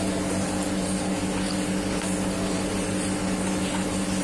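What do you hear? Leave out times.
Close-up chewing of crispy fried chicken: small crunches, clicks and mouth smacks, a few sharper, over a steady hum.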